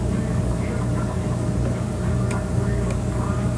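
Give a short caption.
Steady low background hum, with faint irregular sounds above it.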